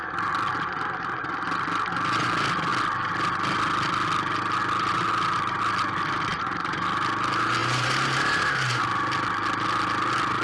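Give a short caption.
A motor vehicle's engine running steadily while driving along a rough dirt track.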